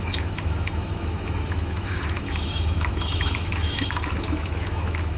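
Jelly liquid poured in a thin stream from a steel pan into a glass bowl of fruit, trickling faintly, with a few light clicks.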